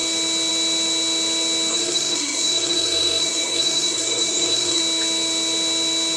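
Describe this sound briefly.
Vacuum cleaner running steadily, a constant whine over the rush of air.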